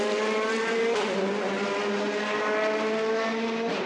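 Sports car engine running at high revs, its pitch climbing slowly, with a drop in pitch near the end.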